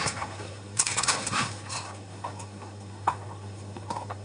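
Scattered light clicks and taps of a soldering iron and wires being handled against a potentiometer, jack socket and aluminium panel, with a small cluster of clicks about half a second in. A low steady hum runs underneath.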